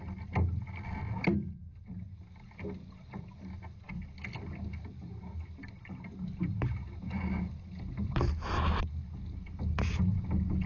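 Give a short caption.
Water rushing and slapping against the hull of a small sailing trimaran under way, with wind on the microphone. Sharp knocks and slaps break through several times.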